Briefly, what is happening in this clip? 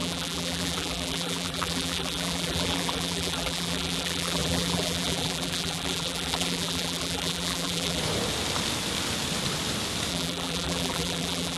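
Steady, even hiss of precipitation, heard as rain-like noise with no distinct drops or gusts standing out.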